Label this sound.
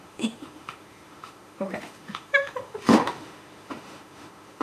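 cat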